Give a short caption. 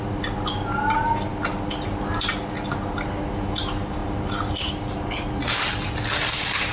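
Crunchy biting and chewing of crisp shrimp-and-scallion rice-paper rolls (bánh tráng cuộn tôm hành).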